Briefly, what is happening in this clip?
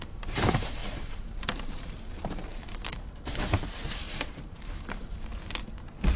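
Hands squeezing and crushing clumps of packed baking soda: a run of irregular crunching and crumbling, with several louder crunches spread through.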